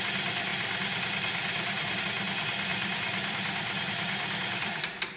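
Steady droning of an indoor shooting range's ventilation fans, with a low hum under an even rush of air. A faint click or two comes near the end, and then the drone drops away abruptly.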